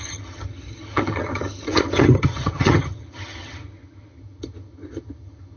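Handling noise from a disassembled DeWalt DCH333 cordless rotary hammer as its mode-change lever and retaining pin are worked at: a run of clicks, knocks and scraping, loudest about two seconds in, then a few faint clicks near the end.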